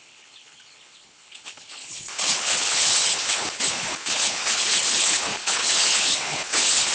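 A string of firecrackers going off: a few pops about one and a half seconds in, then a loud, rapid, unbroken crackle of bangs that keeps going.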